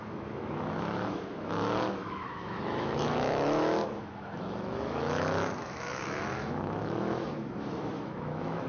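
Car engine revving hard over and over, its pitch climbing and dropping in repeated surges, as the car spins donuts on loose dirt. The loudest rev comes about three and a half seconds in.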